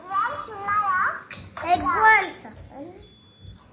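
A young child talking in short high-pitched phrases, falling quiet for the last second or so.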